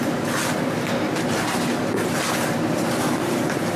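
A T-shirt being unfolded and smoothed flat by hand, fabric rustling and brushing against a blanket, with a few small clicks and one sharper click about two seconds in.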